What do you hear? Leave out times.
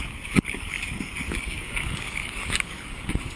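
Sea water sloshing and small waves splashing around a camera at the waterline, with the splashing of Staffordshire bull terriers swimming through the surf.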